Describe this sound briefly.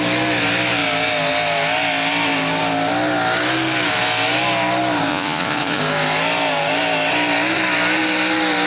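Mini modified pulling tractors' engines running at high revs under load. The first holds a steady pitch.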